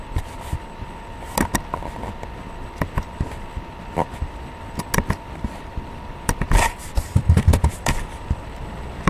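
Irregular sharp clicks and knocks, about a dozen scattered through, with a quick run of duller thumps near the end, over a faint steady electrical tone.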